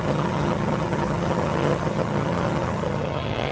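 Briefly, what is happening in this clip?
A loud, steady engine-like drone with a deep, constant hum underneath, unchanging in level throughout.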